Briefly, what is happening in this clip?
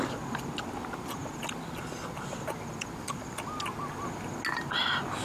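Cooked snail shells clicking and tapping as they are handled in a small bowl and eaten.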